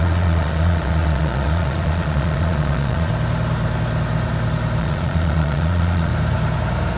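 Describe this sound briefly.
Diesel engine of a tandem-axle silage dump truck running steadily at idle while its dump box is raised to tip a load of chopped hay.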